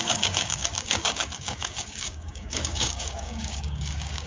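Shiny green gift paper crinkling as it is rolled and folded by hand: a rapid crackle that stops about two and a half seconds in, with one short burst after that.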